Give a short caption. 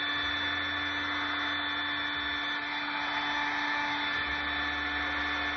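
Handheld hot air gun running steadily, its fan whirring with a steady whine, blowing hot air onto heat-shrink tubing.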